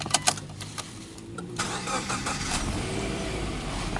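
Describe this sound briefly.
Subaru Legacy 2.0R's EJ20 flat-four boxer engine starting.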